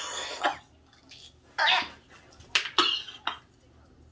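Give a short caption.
A woman coughing hard in separate harsh bursts, her reaction to the burn of the wasabi she has just eaten.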